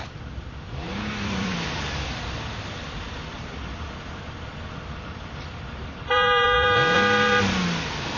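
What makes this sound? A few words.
car horn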